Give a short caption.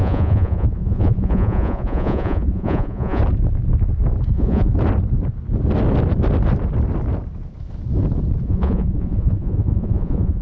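Wind buffeting a helmet-mounted camera's microphone during a mountain bike ride, a constant heavy rumble with irregular rattling and crunching from the bike rolling over loose rocks.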